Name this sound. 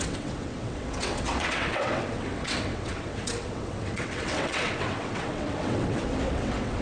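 applause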